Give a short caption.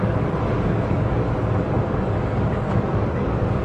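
Cabin noise inside a Citroen Ami electric city car driving in heavy rain: a steady rumble of tyres, road and rain.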